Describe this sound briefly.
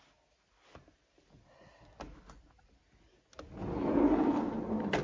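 A glass terrace door being opened: a couple of sharp handle clicks.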